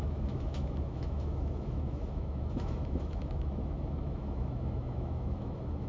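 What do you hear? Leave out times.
Volvo B8L double-deck bus's Volvo D8K-350 diesel engine running steadily under way, with road rumble, heard from inside the bus.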